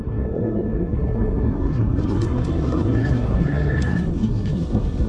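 Wind rushing over the microphone and tyre noise as a Himiway electric fat-tire bike is ridden along. From about two seconds in, a crackle of small ticks from the tyres rolling over sand and grit joins it.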